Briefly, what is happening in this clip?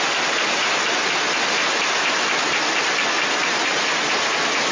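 Steady, even hiss-like din of factory machinery running on the production line.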